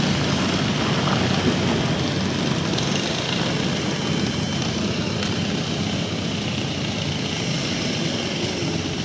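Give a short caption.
Steady outdoor background noise: a low rumble with a hiss above it, and no distinct events.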